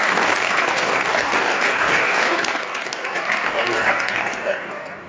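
Audience applauding, the clapping fading away over the second half.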